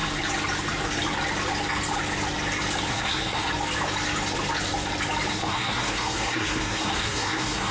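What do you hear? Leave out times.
Fish tank water trickling and splashing steadily, with many small drip-like pops, over a steady low hum.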